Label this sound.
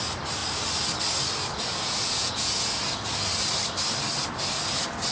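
spray paint can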